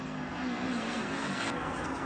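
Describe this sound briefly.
Seafront ambience.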